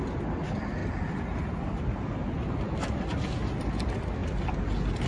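Steady low rumble of city street traffic, with a few faint clicks.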